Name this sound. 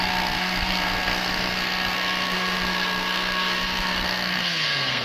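brush cutter engine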